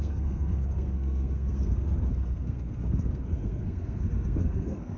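Loud, steady low rumble that eases off slightly near the end.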